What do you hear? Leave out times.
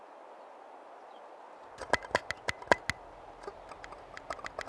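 Sound-design clicks on an experimental film soundtrack: a soft hiss.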